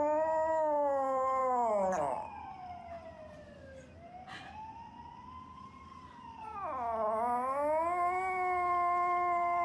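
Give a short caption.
Poodle howling in long, wavering calls.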